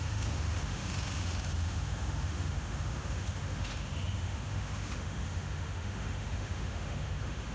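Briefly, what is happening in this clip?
Steady low rumble of street traffic, with a faint haze of outdoor noise.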